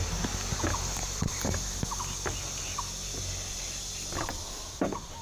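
A steady high-pitched insect chorus, with irregular sharp knocks of footsteps on the treads of an outdoor stairway.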